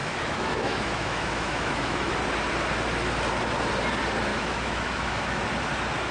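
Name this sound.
ambient noise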